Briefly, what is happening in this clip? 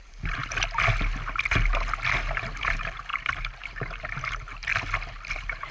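Creek water rushing and splashing around a kayak's bow as it runs a fast riffle, with paddle splashes, the splashing swelling and easing in irregular surges.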